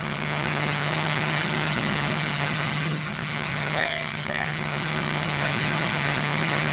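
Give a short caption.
A dune buggy's engine running steadily at idle, a constant even hum, with indistinct voices talking over it at times.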